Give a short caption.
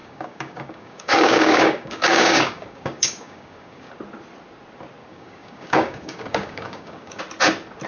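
Hands working on the underside of an HP G71 laptop: scattered clicks and taps of small plastic and metal parts as the memory modules are unclipped, lifted out and set down on the desk.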